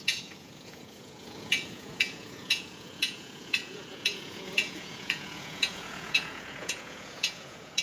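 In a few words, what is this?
footsteps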